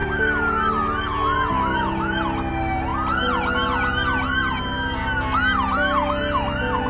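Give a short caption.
Several emergency-vehicle sirens from a passing convoy of police and fire vehicles sound at once. A slow wail rises and falls while other sirens yelp in fast repeated sweeps, over a low steady drone.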